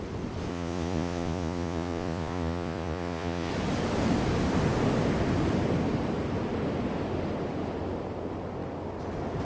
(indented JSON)
{
  "title": "金崙海灘, Taitung County, Taiwan - At the beach",
  "date": "2018-03-15 17:12:00",
  "description": "At the beach, Sound of the waves\nZoom H2n MS+XY",
  "latitude": "22.53",
  "longitude": "120.97",
  "timezone": "Asia/Taipei"
}